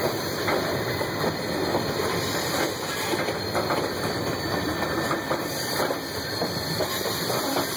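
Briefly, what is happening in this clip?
Freight cars of a passing freight train rolling by: a steady rumble and rattle of car wheels on the rails, with frequent clicks and knocks as the wheels cross rail joints.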